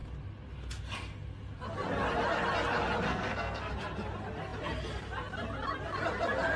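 Snickering and laughter, starting about one and a half seconds in and running on densely, over a low steady hum.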